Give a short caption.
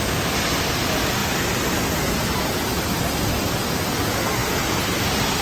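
Steady, even rush of the Düden waterfall, water pouring down into the pool below.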